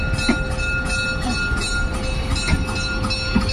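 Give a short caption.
Narrow-gauge steam locomotive moving slowly on the track: a low rumble under rapid, regular clicking and a few steady tones.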